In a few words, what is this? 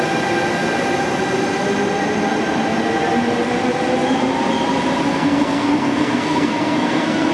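train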